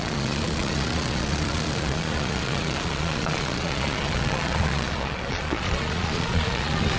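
Radio-controlled model speedboat running out on the water, its motor heard over a steady rushing background that holds throughout.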